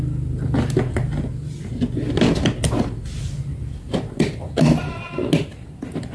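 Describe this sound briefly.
Hard plastic fruit crates clacking and knocking as one crate is fitted over another as a lid and fastened to it.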